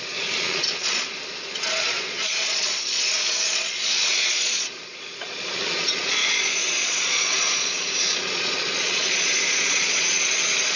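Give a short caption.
Wood lathe spinning a wooden spindle while a hand-held turning chisel cuts it: a steady machine hum under a rough, continuous scraping of the cut.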